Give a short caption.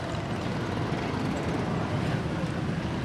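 Street traffic, led by a small motor engine running close by: a loud, steady, fast low chugging.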